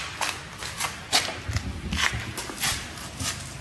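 Footsteps on a hard shop floor, a string of short, irregular knocks at a walking pace as the camera operator moves along the side of the motorhome.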